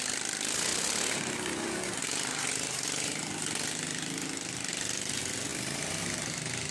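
Racing ride-on lawn mower engines running, their pitch shifting a little as they move around the course.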